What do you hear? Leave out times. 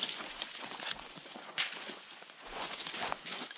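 Footsteps on dry twigs and pine litter, with irregular snaps and crackles of sticks underfoot and pine branches brushing against clothing as people push through dense scrub.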